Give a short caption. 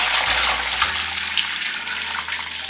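Vegetable broth and cooked scraps poured from a stainless steel pot through a mesh strainer into a metal bowl: a steady splashing pour that starts suddenly and gradually tapers off.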